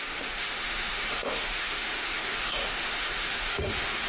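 Onions, bell peppers and tomatoes sizzling as they fry and stew in a kazan, a steady crackle with a few sharp pops about once a second.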